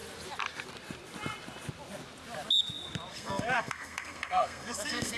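Voices of players and spectators calling out across a soccer field. About two and a half seconds in comes a short high whistle, and a little later three sharp knocks a quarter second apart.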